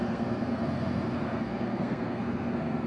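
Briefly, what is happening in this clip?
A crab boat's diesel machinery running steadily at close range: a steady hum over a wash of noise.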